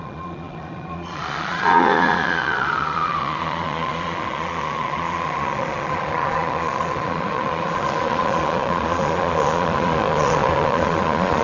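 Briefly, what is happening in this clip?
Osaka Metro 80 series linear-motor subway train departing an underground station.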